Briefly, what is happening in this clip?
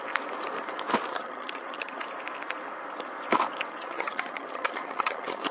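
Gray squirrel eating seeds in a feeder, close up: irregular crackling clicks and scrapes as it cracks seed shells and rummages through the seed, with a few louder sharp cracks.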